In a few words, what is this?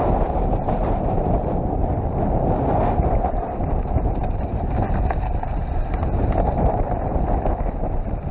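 wind noise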